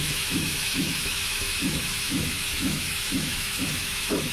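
Spice masala with water cooking in a frying pan over a gas flame: a steady sizzling hiss, with low bubbling pops about twice a second.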